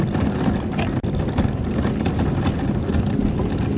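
Electric mobility scooter running along cracked asphalt: a steady low rumble from its motor and tyres, with small clicks and rattles over the road.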